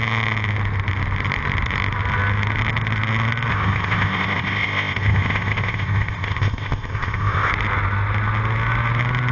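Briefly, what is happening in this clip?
Two-stroke kart engine, heard from on board, running hard with its pitch climbing and falling several times as the kart accelerates along the straights and backs off for the corners.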